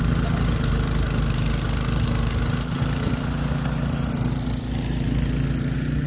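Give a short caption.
Petrol walk-behind snow blower running steadily under load as it clears and throws snow, a continuous engine drone with a noisy rush over it.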